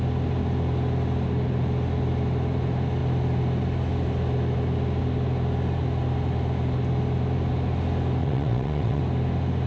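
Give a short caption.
Mooney single-engine airplane's piston engine and propeller running steadily in flight, a constant low drone heard inside the cockpit.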